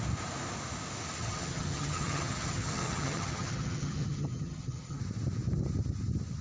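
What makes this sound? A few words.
ocean waves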